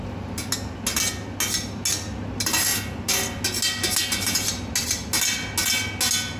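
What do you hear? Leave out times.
Kitchen clatter.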